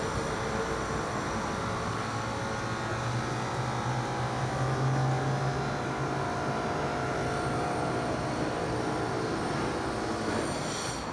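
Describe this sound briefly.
Outdoor city ambience: a steady wash of distant traffic noise.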